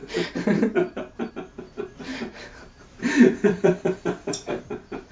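A man laughing heartily in quick repeated bursts, with a louder, breathier bout starting about three seconds in.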